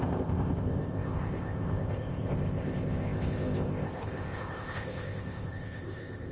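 Helicopter running overhead as it lifts a car on a sling line and flies off with it, a steady rotor and engine sound with a faint high whine. It slowly fades, then cuts off suddenly just before the end.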